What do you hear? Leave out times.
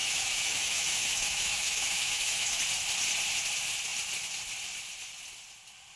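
Heavy downpour of rain and hail, a dense loud hiss and rattle of stones and drops hitting the ground.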